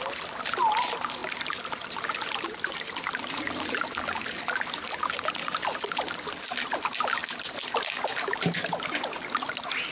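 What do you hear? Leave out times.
Hands kneading and smoothing soft clay over a crumpled aluminium-foil core.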